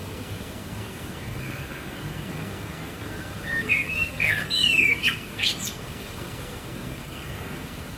La Fonderie, Molenbeek-Saint-Jean, Belgique - Blackbird at night
Tech Note : Ambeo Smart Headset binaural → iPhone, listen with headphones.
Région de Bruxelles-Capitale - Brussels Hoofdstedelijk Gewest, België / Belgique / Belgien, 2 June, 21:52